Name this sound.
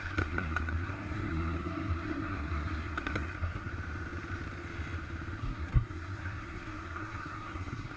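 engine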